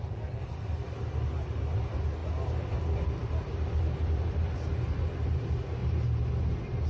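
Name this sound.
tram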